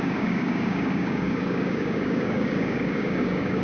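A John Deere LT155's single-cylinder Kohler Command engine running steadily under the load of mowing with the deck engaged. It holds its speed without bogging down, a sign that it is pulling the load easily.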